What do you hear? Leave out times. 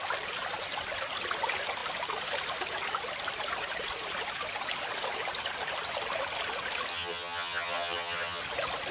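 A thin jet of water from a small toy pump's hose spattering on a muddy toy tractor and trickling off into a plastic truck bed, a steady splashing hiss with small drips and ticks throughout.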